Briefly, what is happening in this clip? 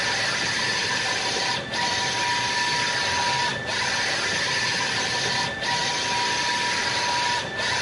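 Wide-format inkjet printer printing on sticker vinyl.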